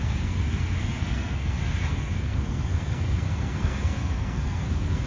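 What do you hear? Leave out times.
Steady low rumble of the sightseeing ship Santa Maria under way, mixed with a hiss of wind and water.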